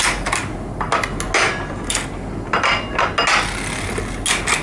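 Harrison semi-automatic sock knitting machine being hand-cranked back and forth while knitting a heel: its latch needles and cams clatter in irregular groups of sharp metallic clicks, a few ringing briefly.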